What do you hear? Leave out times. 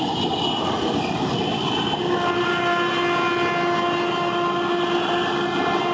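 Passenger train running past, its wheels on the rails making a steady rumble.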